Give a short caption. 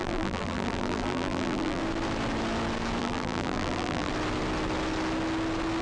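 Honda S2000's four-cylinder engine heard from inside the cabin on track.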